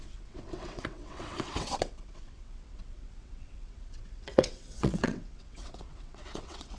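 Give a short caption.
Hands opening a white cardboard product box and handling the paper inside: scattered faint rustling, sliding and crinkling of paper and card, with a few sharp clicks.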